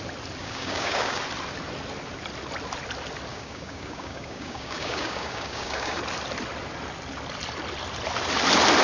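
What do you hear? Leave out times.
Waves washing in on a shore.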